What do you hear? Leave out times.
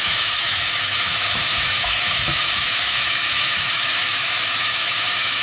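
Diced raw chicken breast frying with onion in a saucepan, a steady sizzle as the meat is sealed.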